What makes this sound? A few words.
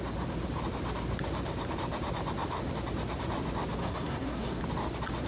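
colored pencil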